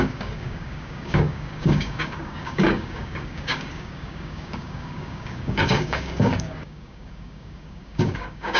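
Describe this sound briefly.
A cat pawing and pushing into a cloth hung over a sliding closet door: irregular knocks and thumps against the door panel.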